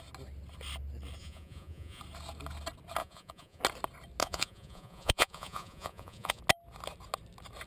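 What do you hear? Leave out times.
Handling noise on a small action camera being fixed onto a dog's back: rubbing and scraping against the camera.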